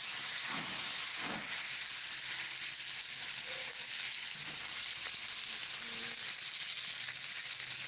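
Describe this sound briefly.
Beef steak sizzling on a hot iron griddle plate over a campfire: a steady high hiss of fat and juices frying, with a few sharp pops.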